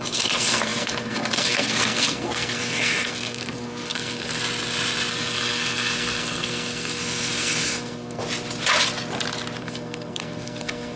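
Fine shredded CD and DVD particles being scraped together and poured off a folded sheet of paper into a small plastic bag. A steady hiss of grit sliding down the paper lasts a few seconds and stops, with rustling paper and clicks of plastic before and after.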